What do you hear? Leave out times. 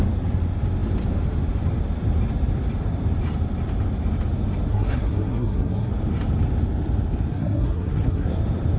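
A vehicle driving at road speed: steady engine and road noise, heaviest in the low end, with no breaks.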